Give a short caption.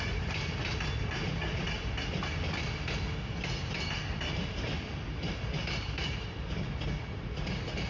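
A train rolling past.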